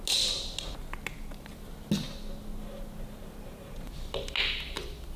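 Hand wire stripper snapping shut on a wire as it strips the insulation: three sharp clicks about two seconds apart, the first and last followed by a short rasp.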